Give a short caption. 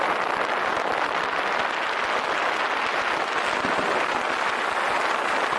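Steady rushing, crackling noise of a fast downhill ride: wind on the camera microphone mixed with the rolling noise of the ride.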